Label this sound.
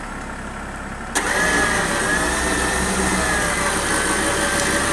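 engine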